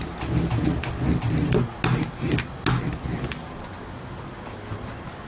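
Bowl of a spoon rubbed back and forth over paper on a cutting mat, burnishing a matte medium transfer to press out air bubbles. The uneven rubbing comes with a few sharp clicks in the first half, then grows quieter.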